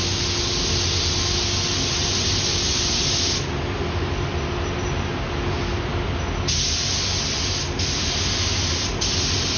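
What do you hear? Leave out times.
Air spray gun hissing as paint is sprayed in passes.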